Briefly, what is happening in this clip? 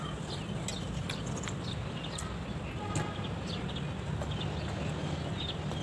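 Eating by hand: chewing, lip smacks and fingers working food on a steel plate, heard as scattered small clicks over a steady low hum.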